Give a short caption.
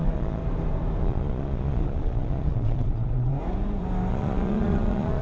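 1994 Mazda Miata's four-cylinder engine at track pace. The revs climb under acceleration and drop sharply at each gear change or braking point, several times over.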